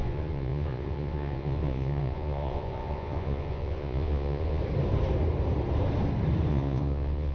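Tram running along its track, heard on board: a steady low rumble of wheels on rails and running gear. A faint high whine fades out about three seconds in.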